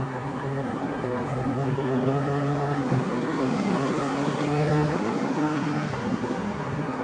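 A motor vehicle going by on the road, its engine hum and tyre noise swelling to a peak about four and a half seconds in and then fading.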